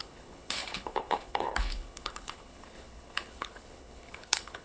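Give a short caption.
Makeup packaging handled on a tabletop: scattered clicks and taps of plastic compacts and bottles being opened, picked up and set down.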